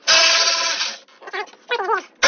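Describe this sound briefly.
A socket being fitted with a few light clicks.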